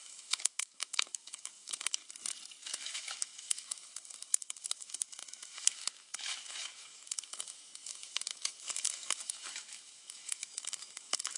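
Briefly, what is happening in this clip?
Wood fire crackling and popping under a cooking pot.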